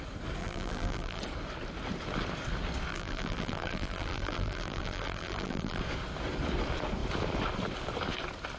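Wind rushing over the microphone of a camera on a moving bicycle, with knocks and rattles from the bike rolling over a rough dirt singletrack, busiest a little past the middle.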